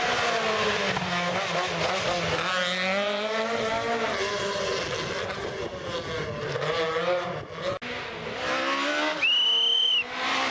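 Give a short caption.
Rally cars, among them a classic Ford Escort and an MG ZR, passing at speed one after another, their engines revving up and down through the gears.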